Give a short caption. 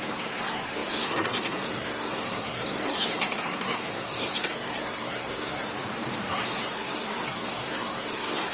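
Steady, high-pitched insect chorus trilling without a break.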